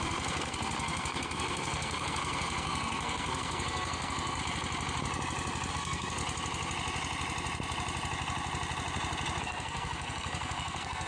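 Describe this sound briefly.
Forte 240 mini tractor's engine running steadily under load as it drives a rear-mounted rotary tiller through the soil.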